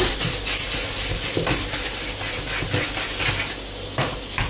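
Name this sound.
dough shaping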